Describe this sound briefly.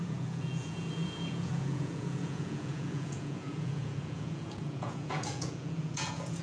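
A few sharp clinks of a wire frying skimmer and a plate against a steel karahi.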